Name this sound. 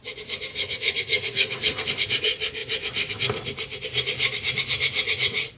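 scraper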